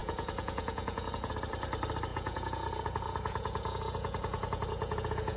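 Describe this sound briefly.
Yamaha PW50 mini dirt bike's 49cc two-stroke single-cylinder engine running as the bike is ridden along, its note rising and falling a little with the throttle.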